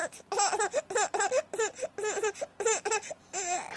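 Baby laughing in a quick string of short, high-pitched laughs.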